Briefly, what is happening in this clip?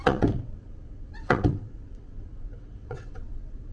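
Chef's knife slicing brown mushrooms on a wooden cutting board.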